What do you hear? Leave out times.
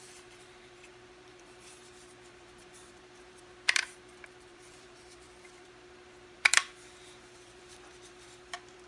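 Hands handling a plastic camera battery charger and battery over a cardboard box.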